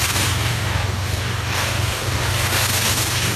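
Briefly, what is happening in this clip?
Boat under way at sea: the bow wave rushing and splashing along the hull, with gusts of wind buffeting the microphone in uneven swells and a steady low hum underneath.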